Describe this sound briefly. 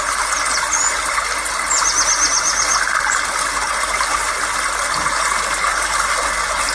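Birds chirping and trilling over a steady insect chirring, like a nature-ambience backing track.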